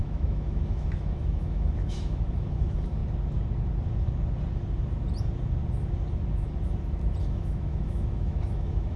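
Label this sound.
boat engine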